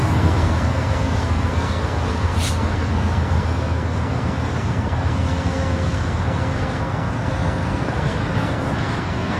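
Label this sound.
diesel locomotive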